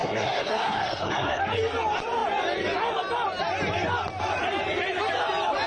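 Crowd of many people talking at once, their voices overlapping into a steady chatter. Two sharp clicks cut through it, about two seconds and four seconds in.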